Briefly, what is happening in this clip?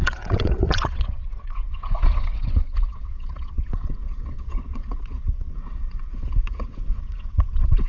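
Water gurgling and sloshing around a camera moving underwater, with irregular knocks and clicks scattered throughout.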